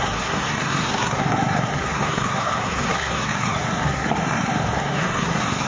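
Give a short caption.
Bandsaw running steadily while its blade cuts through a block of wood fed by hand along a curved line.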